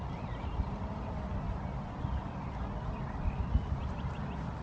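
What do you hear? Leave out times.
Low, gusting rumble of wind on the microphone, with faint short bird chirps.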